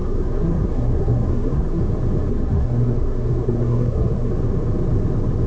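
Stationary lorry's diesel engine idling: a steady low rumble.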